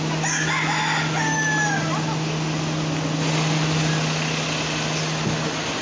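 A rooster crowing once: a few short notes, then a long drawn-out note that drops at the end, over a steady low hum.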